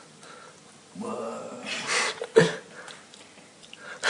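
A person's voice, a low murmur lasting about a second, starting about a second in. Short noises follow, one of them sharp about two and a half seconds in.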